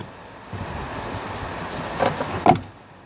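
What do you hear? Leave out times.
Plastic clicks and knocks as a Jeep Commander's glove box is fitted back into the dashboard.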